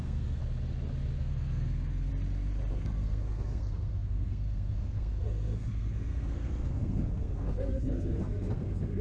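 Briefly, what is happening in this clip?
Motorcycle engine running steadily under way, a loud low drone.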